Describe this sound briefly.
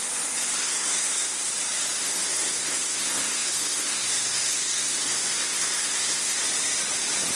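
Hypertherm Powermax 105 plasma torch cutting through 20 mm-thick mild steel pipe: a loud, steady hiss of the plasma arc.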